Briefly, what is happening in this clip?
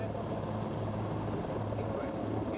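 Super Puma helicopter hovering and flying off.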